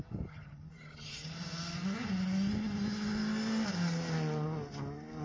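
Skoda Fabia R5 rally car, its 1.6-litre turbocharged four-cylinder engine at full throttle, passing close on a gravel road with the tyres throwing up loose gravel. The engine note rises and holds high, then drops about three and a half seconds in as the car goes by.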